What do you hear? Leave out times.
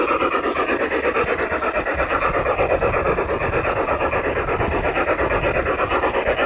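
Garden-railway model train running along the rails, its wheels making a rapid, even rattling clatter, heard close up from a camera riding on the train.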